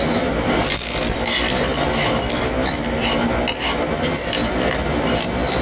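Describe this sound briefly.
Biscuit crumbs tipped from a glass bowl into a stainless-steel ring mould, with a few sharp clinks early.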